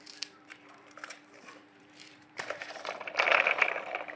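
Scattered light clicks, then, about two and a half seconds in, nearly two seconds of loud crunching, rustling scrape from the ribbed cardboard-like cooler-pad ramp sheets being stepped on and shifted.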